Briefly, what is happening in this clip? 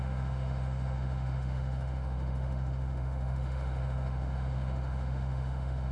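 A heavy engine idling steadily, a deep, even hum that holds one pitch throughout.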